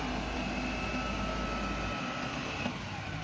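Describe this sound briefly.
Self-loading concrete mixer truck's engine running and revving up and down as it works.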